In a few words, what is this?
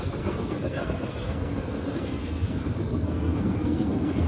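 freight train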